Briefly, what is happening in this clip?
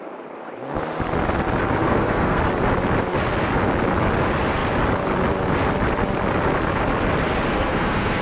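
Airflow and propeller wash rushing over the onboard camera microphone of a Cularis electric motor-glider in flight.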